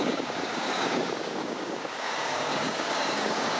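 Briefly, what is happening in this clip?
Road trains driving past.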